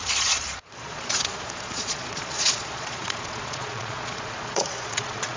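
CRKT Ma-Chete, a 1075 carbon-steel machete, chopping at a nail in a wooden log: a series of blows, with one sharp strike near the end that is the loudest. The nail damages the edge, and the blade fails the nail test.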